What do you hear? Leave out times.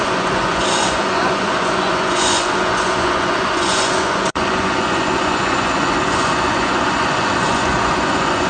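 Komatsu excavator's diesel engine running steadily.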